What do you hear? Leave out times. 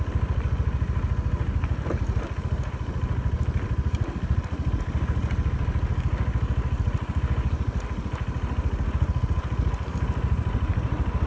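Scooter engine running steadily while riding, under a dense low rumble of wind buffeting the microphone, with a thin steady whine.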